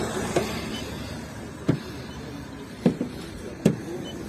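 About five soft, irregular taps over a low steady background noise that fades during the first two seconds.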